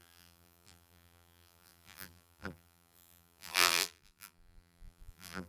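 Ferrex CCT18GW cordless nail gun firing twice, about three seconds apart, each shot a loud sharp crack, with lighter clicks and knocks between. It is driving 50mm nails through oak into softwood and struggles with the hardwood.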